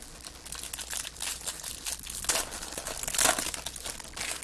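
Clear plastic wrapper of a trading-card pack crinkling and crackling in the hand as it is opened and pulled off the cards, in a dense irregular run of crackles that is loudest a little past halfway.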